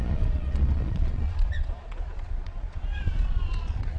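Outdoor ambience of a rugby league game in play: distant players' voices calling out across the field over a steady low rumble, with one clearer call near the end.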